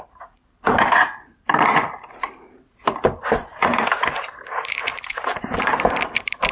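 Needle-nose pliers prying the high beam reflector off its plastic mounts inside a xenon headlight housing: two sharp plastic cracks about a second apart, then a longer run of rapid clicking and scraping of plastic and metal.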